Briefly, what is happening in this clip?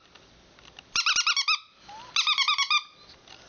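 Chihuahua howling.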